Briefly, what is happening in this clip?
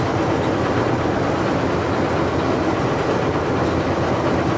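Ruston & Hornby diesel locomotive running steadily, heard from its cab, its engine drone mixed with wheel and rail noise as it moves along the track.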